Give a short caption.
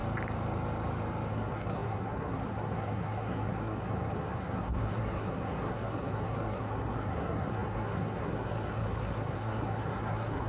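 Engine idling steadily, a constant hum with a few faint knocks.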